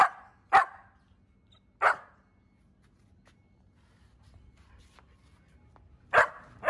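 A dog barking: five short, sharp barks, two quick ones at the start, a single one about two seconds in, and two close together near the end.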